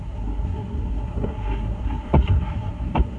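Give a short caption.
Steady low rumble inside a parked car.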